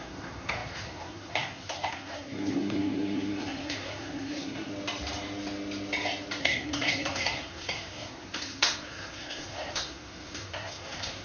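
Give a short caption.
Samsung front-loading washing machine tumbling a load of laundry.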